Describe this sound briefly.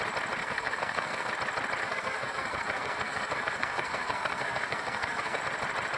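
Small vintage stationary engines running steadily with a fast, even beat.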